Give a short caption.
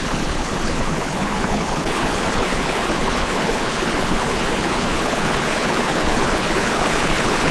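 Shallow rocky forest creek running over stones and into pools: a steady, unchanging sound of flowing water.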